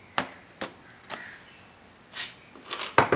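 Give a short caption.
Four sharp knocks.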